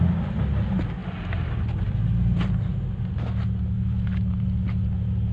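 Jeep Wrangler engine running low and steady as it crawls over rocks, with a few short knocks.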